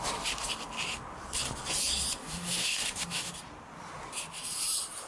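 Irregular rustling and scraping, a string of short scratchy bursts with no steady rhythm.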